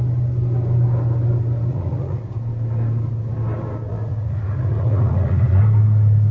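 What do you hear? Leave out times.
Airplane passing overhead: a low, steady engine drone that grows gradually louder.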